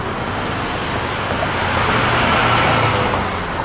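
City traffic ambience: a steady wash of road noise, with a vehicle passing and growing louder for a second or so in the middle.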